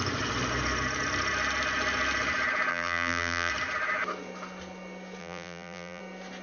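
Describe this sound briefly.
A milling machine plunging a 20 mm ball end mill into a steel block, a loud, rough cut from a setup that is not rigid enough.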